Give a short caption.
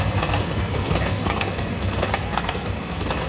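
JR Shikoku 2700 series diesel multiple unit passing close by: a low engine drone under a rush of running noise that swells, peaks mid-way and fades.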